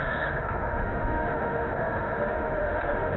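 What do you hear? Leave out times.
Wind and road noise from riding a bicycle, picked up by a bike-mounted camera, with a steady whine of several tones underneath.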